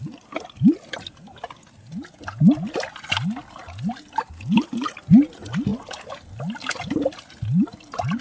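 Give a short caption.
Water drops falling into water.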